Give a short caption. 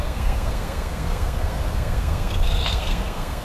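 Outdoor ambience on a golf course.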